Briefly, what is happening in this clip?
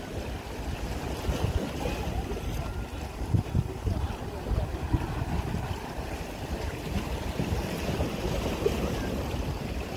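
Wind rushing over the microphone above the wash of small sea waves on shoreline rocks, with a few brief knocks.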